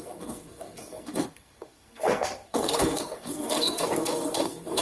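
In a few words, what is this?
sewing machine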